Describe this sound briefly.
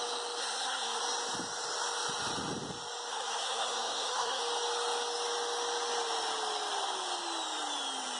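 Hitachi corded angle drill's electric motor running on its lowest speed setting.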